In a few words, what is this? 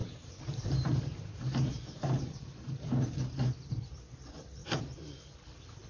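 boat knock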